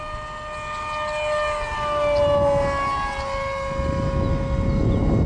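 Motor and propeller of a model F-117 Nighthawk RC plane whining steadily, the pitch dropping a little as it flies past. A rush of wind noise grows on the microphone over the last couple of seconds.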